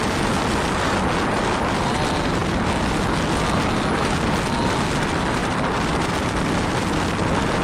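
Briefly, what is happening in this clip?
Strong wind buffeting the microphone over rough open sea: a loud, steady rushing noise with no distinct events.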